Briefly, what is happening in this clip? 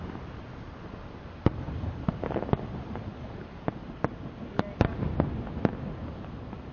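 Aerial fireworks shells bursting in quick, irregular succession: many sharp bangs over a continuous low rumble.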